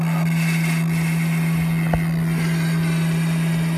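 Boat motor idling with a steady low hum, and a single sharp click about two seconds in.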